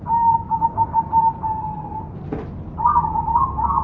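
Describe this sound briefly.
Zebra dove (perkutut) giving its lure call over and over: phrases of quick, rattling coo notes that switch between a higher and a lower pitch, broken by short, louder single coos and brief pauses.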